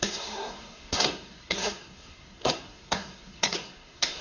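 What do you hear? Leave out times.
Metal spatula scraping and tossing pork and water spinach stems in a wok, about eight sharp strokes, over a steady sizzle of stir-frying.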